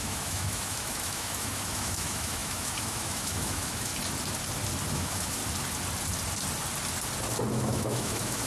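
Steady rain falling, with scattered drop ticks over a low rumble. A short, louder swell of thunder comes near the end.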